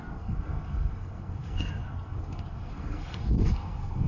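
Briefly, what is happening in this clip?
Wind rumbling on the microphone outdoors.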